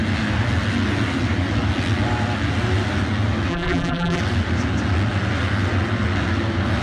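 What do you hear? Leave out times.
A pack of motocross bikes racing, their many engines blending into one loud, continuous drone.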